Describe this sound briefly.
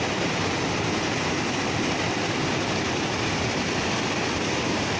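Rocky river cascade: white water rushing steadily through a narrow chute between boulders.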